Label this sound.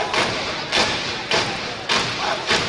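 stepping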